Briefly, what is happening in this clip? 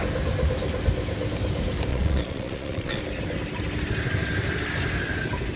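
Pedestrian crossing signal beeping rapidly at one steady pitch while the green man shows.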